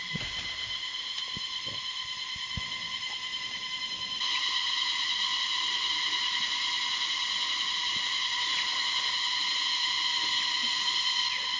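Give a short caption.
Insects droning steadily in forest.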